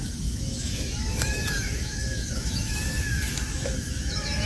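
Several birds calling with many short, repeated chirps, over a steady low rumble.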